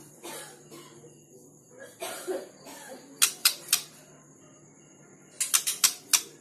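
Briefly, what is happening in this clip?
Sharp clicks or taps.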